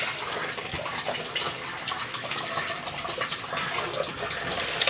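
A steady stream of liquid running and splashing.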